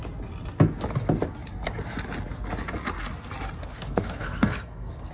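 Cardboard headphone box being handled and unpacked: the insert is pulled out and a coiled cable taken from it, with light knocks, clicks and rustling, the sharpest knock about half a second in.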